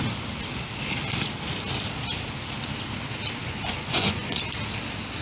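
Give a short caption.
Utility knife blade scraping old silicone caulk off a camper's wall: a few short, sharp scrapes.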